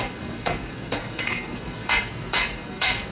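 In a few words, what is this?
hammer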